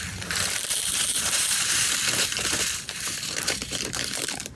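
Small clear plastic bag of diamond painting drills crinkling as it is squeezed and tipped over a storage pot, followed by a few light ticks.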